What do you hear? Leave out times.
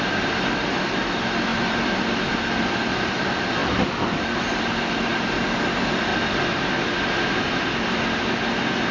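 Mori-Say TM 262 CNC multi-spindle lathe running in production: a steady, dense mechanical din of spindles turning and tools cutting, with a steady high whine through it and a few light clicks.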